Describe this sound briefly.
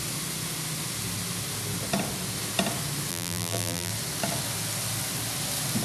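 Grated radish sizzling in a nonstick kadai while a spatula stirs it, with short scrapes and taps against the pan now and then. The sizzle is the radish's own water cooking off.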